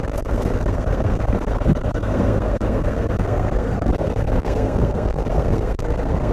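Motorcycle cruising at a steady highway speed: a constant low rumble of engine, tyres and wind against the rider.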